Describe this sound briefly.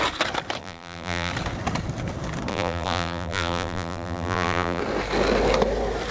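Skateboard wheels rolling over asphalt and concrete, broken by sharp clacks of the board popping and landing tricks.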